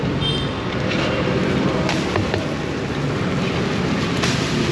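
Metal spatula clinking and scraping on a large flat griddle as an omelette is lifted and folded, with three sharp clinks about two seconds in. Under it runs a steady rumble of traffic.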